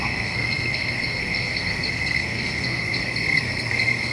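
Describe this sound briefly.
Outdoor nature ambience: a steady chorus of insects trilling.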